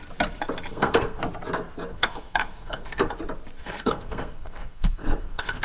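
Metal motor mount bracket clinking, knocking and scraping against surrounding engine parts as it is worked loose by hand in a cramped engine bay. It makes a string of irregular clicks and knocks, with a heavier thump about five seconds in.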